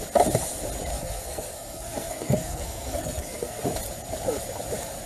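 Water lapping against a small fishing boat's hull, with wind on the microphone and a few dull knocks.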